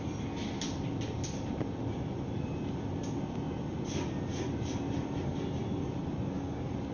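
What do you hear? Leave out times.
Steady low rumble and hum of a passenger ferry's engines, heard from on board.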